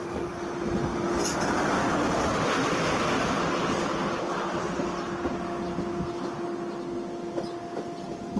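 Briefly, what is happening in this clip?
Newag Impuls II electric multiple unit passing at speed.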